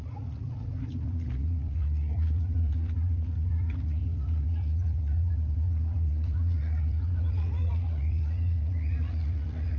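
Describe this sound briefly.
Deep, steady engine hum from a large high-speed catamaran ferry moored at the pier.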